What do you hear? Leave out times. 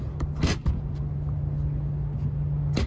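Kitchen knife cutting through a peeled butternut squash, with a series of sharp knocks as the blade pushes through the dense flesh and strikes the plastic cutting board.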